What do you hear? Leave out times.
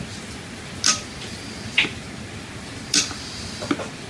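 Sharp clicks, about seven at uneven intervals, each with a brief high ringing, from an Aldrich Kugelrohr's rotating glass tube and bulbs turning in their drive.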